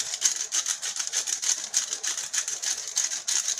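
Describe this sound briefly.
Hand-twisted grinder-top bottle of five-peppercorn mix grinding pepper.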